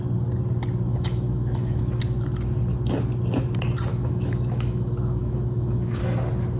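Close-up eating sounds: scattered wet mouth clicks and chewing, then a bite into a soft pickled egg dyed red in spicy pickle brine near the end. A steady low hum runs underneath.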